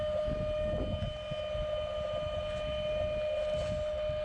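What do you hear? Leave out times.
Car-carrier semi truck running with a steady high whine over a low rumble, typical of the hydraulic pump that works the trailer's rear liftgate.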